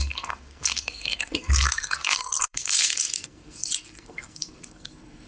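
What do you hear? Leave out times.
Close-miked eating.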